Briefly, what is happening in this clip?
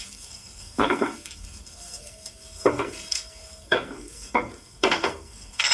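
Irregular knocks and clinks of kitchenware being handled: a knife, a plastic chopper bowl and glass bowls on a counter while a red onion is cut and dropped into the chopper. A couple of the clinks ring briefly.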